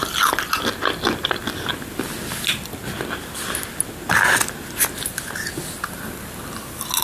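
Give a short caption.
Popcorn being chewed close to the microphone, crunching in clusters of sharp bites with quiet pauses between.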